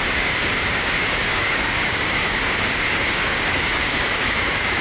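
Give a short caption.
Water pouring over a check dam, a loud steady rush.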